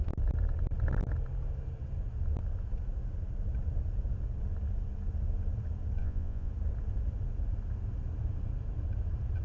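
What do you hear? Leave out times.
Citroën Xantia driven hard on a winding road, heard from inside the cabin: a steady low rumble of engine and tyres, with the engine note shifting in pitch several times. A few short knocks sound over it.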